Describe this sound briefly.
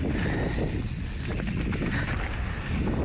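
Mountain bike descending a rocky trail at speed: heavy wind buffeting on the microphone with a continuous clatter of tyres, chain and frame over stones.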